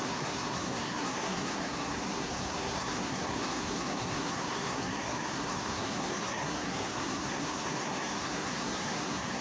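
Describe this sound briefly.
River water rushing and splashing over rocks in a shallow rapid: a steady, unbroken rush.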